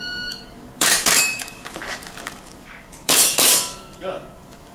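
Shot timer start beep, then two airsoft rifle shots about a third of a second apart; about two seconds later two airsoft pistol shots in quick succession. Metallic clangs ring after the shots.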